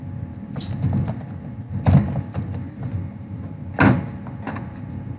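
Computer keyboard typing, quiet, in two short runs of keystrokes, then one sharper, louder click about four seconds in.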